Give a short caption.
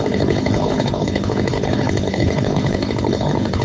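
Robin NB351 two-stroke brush cutter engine revving rapidly up and down.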